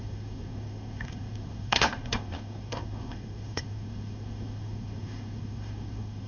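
Plastic marker pens clicking and tapping on a wooden table as markers are swapped: a quick cluster of clicks about one and a half seconds in, loudest first, then a few single taps, over a faint steady low hum.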